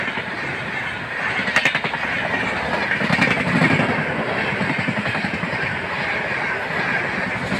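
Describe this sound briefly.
Passenger coaches of an Indian Railways express train running past close by at speed: a steady, loud noise of steel wheels on rail with a continuous clickety-clack.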